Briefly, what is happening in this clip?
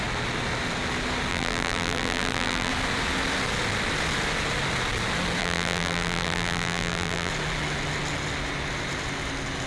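Wind buffeting an uncovered camera microphone on a moving Yamaha FZ1 motorcycle, over the inline-four engine's steady drone.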